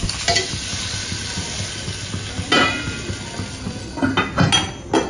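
A metal spoon clinking and scraping against a kadai as the cooked taro is stirred and taken out, a few sharp knocks, the loudest about two and a half seconds in and near the end, over a faint steady sizzle.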